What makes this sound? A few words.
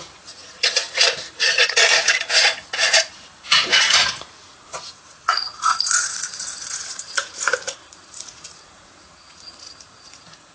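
nut chopper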